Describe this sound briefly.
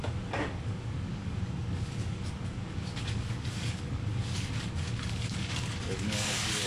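Objects being handled, with a few knocks.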